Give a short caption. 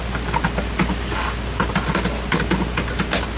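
Typing on a laptop keyboard.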